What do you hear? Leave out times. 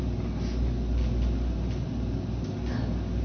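A steady low rumble, with a few faint soft knocks and short breathy hisses from dancers moving on stage.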